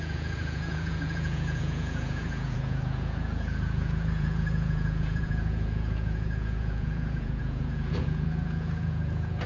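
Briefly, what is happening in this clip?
A motor vehicle's engine runs with a steady low hum over street ambience.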